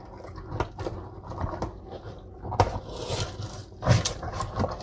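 Thick vegetable soup mixture of frozen corn, mixed vegetables and tomato sauce being stirred in a stainless steel cooker pot: irregular wet squelching and scraping, with a few short sharp knocks.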